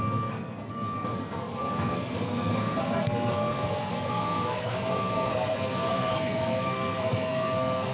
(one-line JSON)
{"title": "Br. Nueva Tibabuyes-KR 121C - CL 129D, Bogotá, Colombia - Barrio Nueva Tibabuyes", "date": "2021-11-25 08:00:00", "description": "Paisaje sonoro horas de la mañana (8:00am)", "latitude": "4.73", "longitude": "-74.11", "altitude": "2550", "timezone": "America/Bogota"}